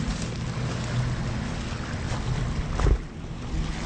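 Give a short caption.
Wind on the microphone and small waves washing on a beach, under a steady low engine hum from a motorboat on the water.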